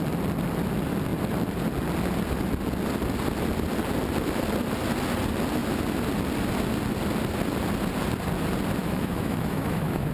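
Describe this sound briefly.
Motorcycle riding on a road, heard from the bike itself.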